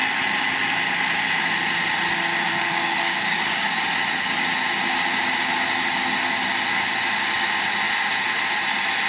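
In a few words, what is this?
drill press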